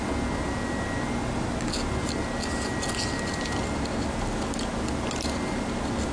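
A Maine Coon cat chewing and biting a plush toy and its tag: an irregular run of small sharp clicks and crunches, the loudest a little over five seconds in.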